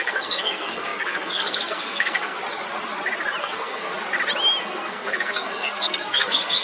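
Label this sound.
frog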